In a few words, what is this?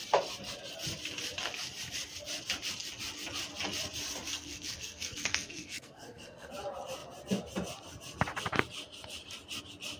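wiping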